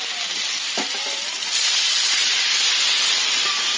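Water poured into a hot karai (wok) of fried potatoes and spice paste, sizzling and hissing as it hits the hot oil. The hiss gets louder about two seconds in.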